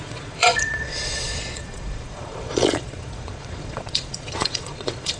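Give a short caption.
Close-up eating sounds: a person biting and chewing food.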